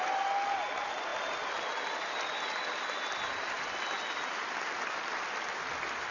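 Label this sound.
applause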